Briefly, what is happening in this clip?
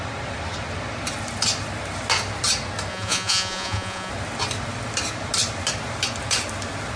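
Dried shrimp sizzling in oil in a stainless steel wok while a spatula scrapes and knocks against the pan in irregular sharp clicks.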